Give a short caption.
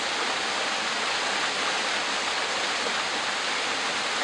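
Small waterfall pouring down a dark rock face into a shallow pool: a steady, hissing splash of falling water with little low rumble.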